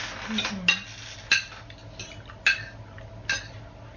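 Metal spoons and forks clinking and scraping against ceramic plates and bowls during a meal: four sharp, ringing clinks about a second apart.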